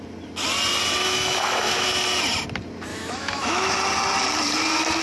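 Small electric motors of a Huina remote-control excavator whining in two runs as the arm and body move: one starts about half a second in and stops near the middle, and the other starts again shortly after. A few light knocks sound over the whine.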